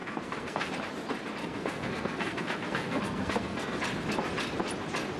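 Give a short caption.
Train running, heard from an open carriage window: wheels clattering steadily over rail joints.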